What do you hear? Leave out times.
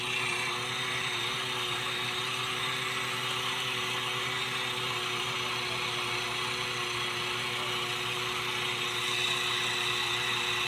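Tube-well drilling rig running steadily, its engine drone mixed with a strong hiss.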